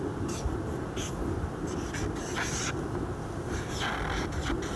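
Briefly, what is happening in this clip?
Marker pen writing on a white board: faint scratchy squeaks of short strokes, coming on and off, over a low room hum.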